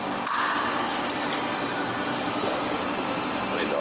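Workshop room noise: a single sharp knock about half a second in, then a steady background of shop noise with indistinct voices.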